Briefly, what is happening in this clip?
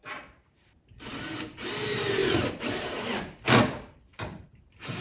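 Cordless drill/driver running in bursts while driving the mounting screws of a 7-pin trailer plug into the truck bed's sheet-metal wall.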